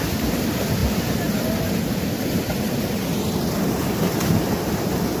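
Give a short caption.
Small waterfall pouring into a stream pool: a loud, steady rush of churning water that does not let up.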